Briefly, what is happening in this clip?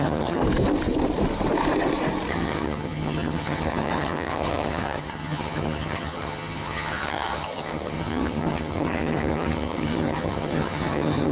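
Electric mountain bike descending a wet, rough trail: tyres on mud and roots, with frequent uneven knocks and rattles from the bike over the bumps, and wind buffeting the action camera's microphone.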